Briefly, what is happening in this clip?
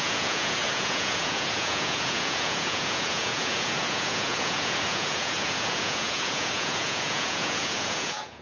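Aluminium stovetop pressure cooker whistling: steam escaping under the weight valve in two long, steady hissing blasts.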